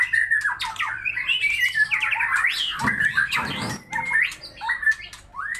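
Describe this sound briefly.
White-rumped shama singing a long, varied run of rapid whistles and chattering calls.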